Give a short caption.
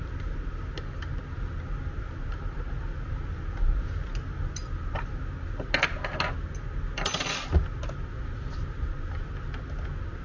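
Scattered clicks and light knocks of a screwdriver and hands working a hard plastic housing, with small metal screws clinking, over a steady low hum.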